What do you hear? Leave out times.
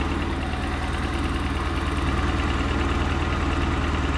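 Mercruiser 140 sterndrive engine, a 3.0-litre four-cylinder, running steadily with no revving, its loudness dipping slightly a few times.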